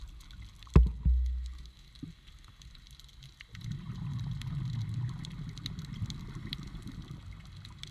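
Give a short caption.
A scuba diver breathing through a regulator underwater.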